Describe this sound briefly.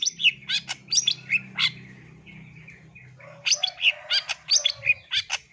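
Long-tailed shrike (cendet) singing.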